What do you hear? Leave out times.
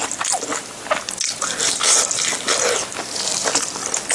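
Close-miked chewing of spicy braised pork trotters and noodles.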